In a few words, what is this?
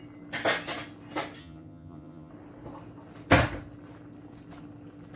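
mussel shells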